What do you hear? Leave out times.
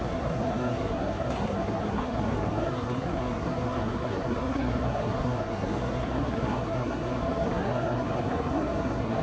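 Steady hum of a large vehicle's diesel engine running at an unchanging speed, with a few constant tones in it and no revving.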